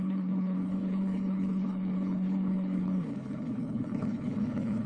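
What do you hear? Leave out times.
Drive motor of a radio-controlled model ship running under way with a steady hum.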